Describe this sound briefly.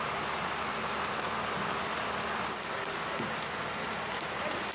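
Steady engine noise of a tractor working nearby, with irregular crackles of dry leaves and twigs underfoot as someone walks.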